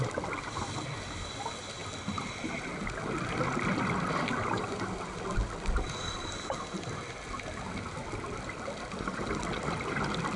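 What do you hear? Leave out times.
Scuba diver breathing through a regulator underwater.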